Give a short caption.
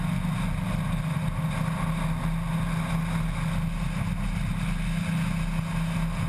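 Honda Gold Wing motorcycle engine running at road speed.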